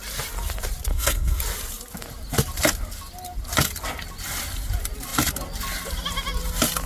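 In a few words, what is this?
concrete work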